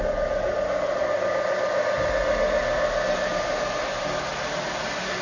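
G-scale model diesel locomotive running past close by, its electric motor and gearing giving off a steady, loud whine.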